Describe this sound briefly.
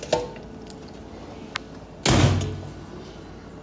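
Convection microwave oven door.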